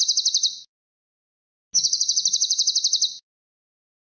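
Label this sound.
songbird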